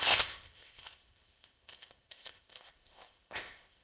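A deck of tarot cards being shuffled by hand: a loud riffle in the first half second, then a run of light card flicks and snaps, and another louder shuffle burst about three and a half seconds in.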